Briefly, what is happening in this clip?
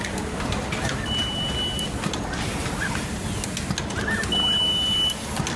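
Workshop din around an automatic screw fastening machine: a steady low hum with scattered clicks and knocks from the mechanism.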